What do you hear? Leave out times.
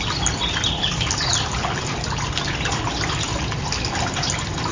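Small garden fountain trickling steadily, thin streams of water spilling over the rim of its metal flower-shaped basin.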